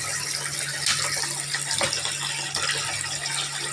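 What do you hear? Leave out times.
Kitchen tap running steadily into a metal pot in a stainless steel sink, with a handful of sharp knocks from a cleaver chopping fish on a wooden cutting board.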